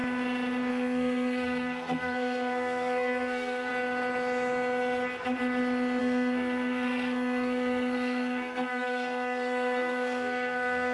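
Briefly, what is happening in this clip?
CNC router spindle running with a steady whine as its bit carves a wooden baluster turning on the machine's rotary axis.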